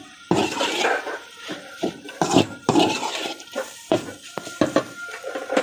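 Spatula stirring and scraping stir-fried amaranth greens in a pan: irregular scrapes and clinks against the pan, with one sharp knock about four seconds in.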